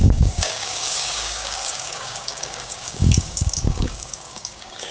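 A maida puri deep-frying in hot oil in a kadai, with a steady sizzle and crackle. Dull low knocks sound near the start and again about three seconds in.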